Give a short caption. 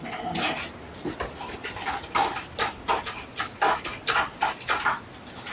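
Kittens mewing, mixed with a run of short, irregular clicks and rustles.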